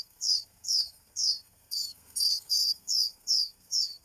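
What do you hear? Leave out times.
Red canary nestling chirping to beg for food.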